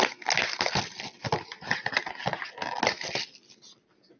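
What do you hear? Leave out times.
Plastic shrink-wrap crinkling and tearing as it is pulled off a sealed trading card box.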